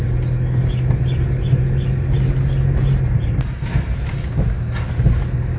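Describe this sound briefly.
Car engine and tyres on a rough dirt road, heard from inside the cabin: a steady low rumble.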